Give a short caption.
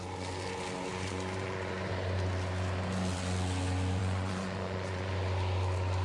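Ryobi brushless self-propelled electric lawn mower running and cutting grass.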